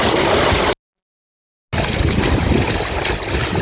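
Wind buffeting the microphone over splashing in shallow surf as someone runs through the water. About half a second in, the sound cuts out completely for about a second, then wind noise returns.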